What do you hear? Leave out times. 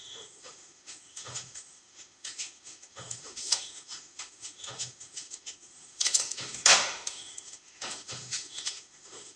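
Colour paper rustling and crinkling as it is folded and pressed by hand, in many short scratchy touches.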